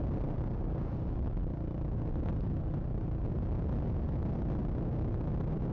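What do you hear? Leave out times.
TVS Apache RTR 160's single-cylinder four-stroke engine and exhaust running steadily while riding at a constant moderate speed, a loud, even low rumble with no revving.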